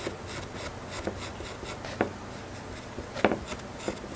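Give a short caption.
Carving tool scratching sgraffito lines through underglaze into a dry clay plate: faint, quick, repeated scratchy strokes. A few light knocks come from the plate rocking on the board as she presses down.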